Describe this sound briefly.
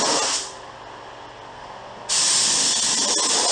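Pro-Tek 4000 HVLP gravity-feed spray gun laying clear coat at about 28 PSI: a steady air hiss in long passes, cut off by short pauses each time the trigger is let go, several times over.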